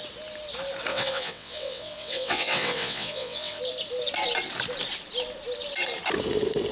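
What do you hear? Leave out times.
Clinks and clatter of kindling and pine cones dropped down the metal chimney of a wood-fired samovar, with dense crackling as the fuel inside catches. A bird calls again and again in short phrases through the first part.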